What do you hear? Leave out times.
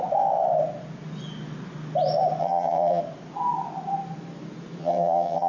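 Spotted dove (derkuku) cooing.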